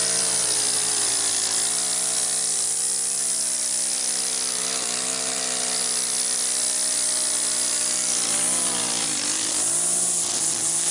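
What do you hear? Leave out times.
Gas string trimmer running at high throttle, its engine pitch dipping now and then as the spinning line cuts grass along the curb edge.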